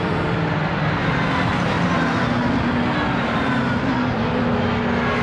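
A pack of race cars driving hard through a corner, several engines running at high revs at once. Their overlapping notes keep rising and falling in pitch.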